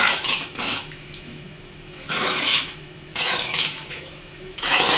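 Steel ladle stirring thick, oily chicken pickle masala in an aluminium kadai: four scraping, squelching strokes roughly a second apart, as the marinated chicken pieces are turned over.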